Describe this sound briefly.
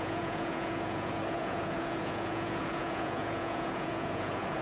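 Tractor engine and electrostatic sprayer's blower fan running steadily while spraying a vineyard row: a loud continuous drone with a few steady hum tones over a low pulsing rumble.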